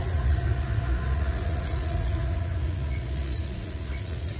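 BNSF freight train passing close by: the trailing diesel locomotive's deep rumble, then covered hopper cars rolling past. A few steady tones ride above the rumble, with occasional short clicks from the wheels and rails.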